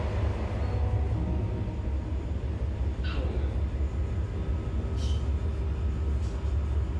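S18 Forchbahn train running, heard from the driver's cab: a steady low rumble. The louder track noise thins out about a second in, as the train leaves a tunnel. A couple of short high squeaks come about three and five seconds in.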